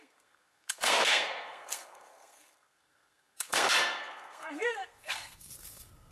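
Two black-powder flintlock pistol shots about two and a half seconds apart, each a sharp crack followed by a long fading echo through the woods.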